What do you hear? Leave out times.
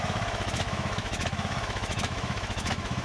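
Craftsman 20 hp lawn tractor engine running with its air cleaner off.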